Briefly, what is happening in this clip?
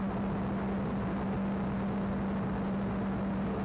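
Spitfire's V12 piston engine running at a steady power setting in level flight, heard from inside the cockpit. It is loud and constant: one steady low hum over a dense roar of engine and airflow noise.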